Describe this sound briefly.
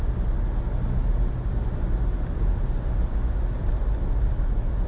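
Car driving on city roads.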